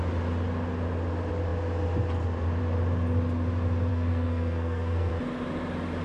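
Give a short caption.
Bobcat skid-steer loader's diesel engine running and working, its steady drone changing as the machine scoops a manure pile and carries loads to a spreader.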